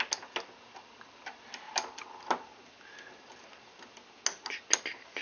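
Irregular light metallic clicks and scrapes as a small screwdriver is worked inside the centre hole of a brass privacy doorknob, feeling for the slotted post of the turn-button lock.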